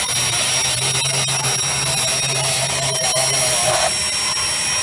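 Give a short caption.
Electric drive motors of a small pipe-crawling robot running with a steady high-pitched whine as it travels through the tube.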